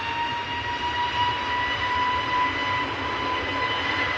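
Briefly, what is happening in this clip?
Airbus A321neo's twin CFM LEAP-1A turbofans spooling up to takeoff thrust.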